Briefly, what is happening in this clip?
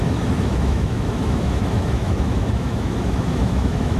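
Steady low rumble of a car travelling at highway speed, heard from inside the cabin: tyre and engine noise with no break or change.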